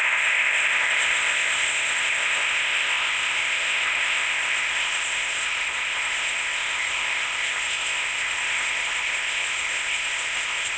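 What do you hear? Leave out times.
Steady, loud din of running ship's engine-room machinery, a constant hiss-like roar with a thin high whine held throughout.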